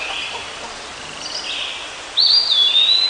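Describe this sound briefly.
Birds chirping and calling, with a mix of short chirps and trills.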